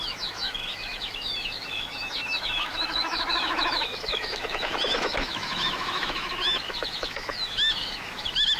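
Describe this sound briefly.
Wild birds calling.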